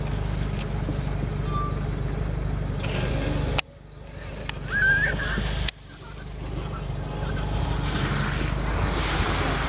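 Jeep Wrangler's engine running as it drives across mud, with wind on the microphone, and a brief voice about five seconds in.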